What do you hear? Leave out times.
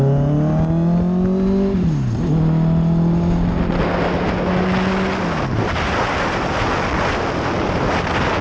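Honda CBR650R inline-four engine accelerating under the rider.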